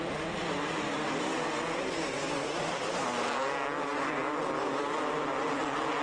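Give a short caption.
A pack of two-stroke motocross bikes racing together, several engines revving hard at once, their pitches rising and falling as the riders accelerate out of a corner and up a hill.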